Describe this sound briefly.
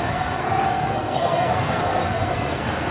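Indoor gym ambience during a volleyball match: a steady murmur of players and spectators.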